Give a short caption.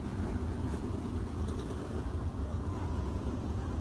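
A field of winged sprint cars' V8 engines racing on a dirt oval, a loud, steady, dense engine din.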